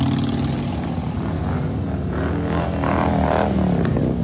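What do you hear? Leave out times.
A procession of large touring motorcycles riding past one after another, their engines running and revving. The sound swells and fades as each bike goes by.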